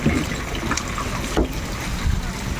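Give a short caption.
Scissors snipping through a fish.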